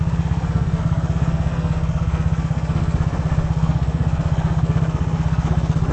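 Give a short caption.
1943 Royal Enfield WD/CO's 350cc overhead-valve single-cylinder engine running steadily under way.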